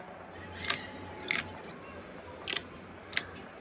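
Thick, glossy slime being pressed and kneaded by fingers in a glass bowl, giving about five short, sharp pops of trapped air, spaced irregularly over a faint hiss.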